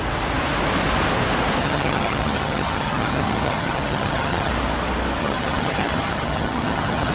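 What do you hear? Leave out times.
Surf breaking on a sandy beach.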